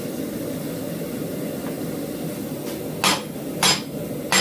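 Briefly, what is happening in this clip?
Hand hammer striking the forged animal head held in a leg vise.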